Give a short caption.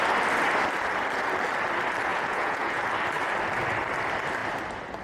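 Audience applauding.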